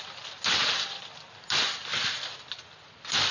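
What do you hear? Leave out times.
Machete slashing through dense grass and brush.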